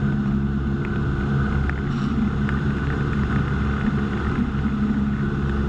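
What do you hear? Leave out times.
A single-engine light aircraft's engine and propeller drone steadily, heard from inside the cockpit in flight.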